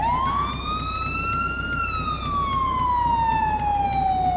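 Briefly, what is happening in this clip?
American fire truck siren on the wail setting. The tone climbs quickly.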